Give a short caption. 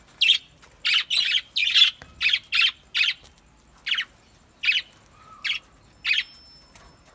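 Budgerigars chirping.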